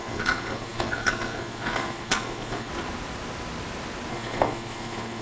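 A handful of irregular light metallic clicks and clinks as the rocker arms, lock nuts and other small valve-train parts are taken off a Honda GX160 cylinder head and handled on the bench.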